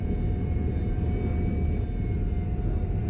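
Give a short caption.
M1 Abrams tank on the move, heard from on top of its turret: a steady high whine from its gas-turbine engine over a constant low rumble of tracks and running gear.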